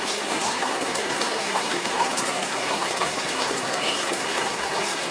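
Steady trickle and splash of aquarium water, an even hiss with small scattered drips.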